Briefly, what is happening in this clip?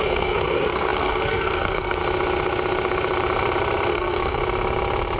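Yamaha motorcycle engine running under way, its pitch rising and falling gently with the throttle, over a steady rush of wind noise.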